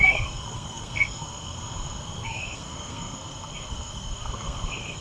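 A steady night chorus of crickets, several high even trills, with short chirps breaking in now and then and a small knock about half a second in.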